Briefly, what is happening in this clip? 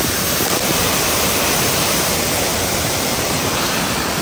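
Flash flood torrent of muddy water rushing over boulders down a creek bed.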